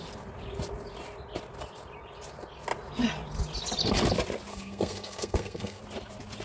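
Cardboard being handled: scattered taps and rustles as sheets are laid and boxes moved, with one loud cardboard scrape about four seconds in as a piece is pulled from a box close by.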